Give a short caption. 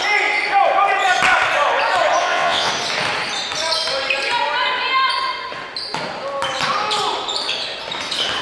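Basketball game on a hardwood gym floor: a ball bouncing, indistinct voices of players and spectators echoing through the hall, and several sharp sneaker squeaks.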